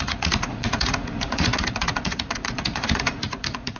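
Keyboard typing: a fast, uneven run of sharp clicks, about ten a second.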